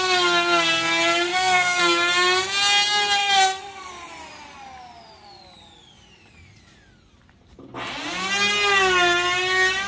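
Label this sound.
electric planer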